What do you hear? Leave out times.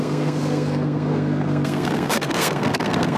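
Willys jeep engine running hard under load as it climbs a sand dune.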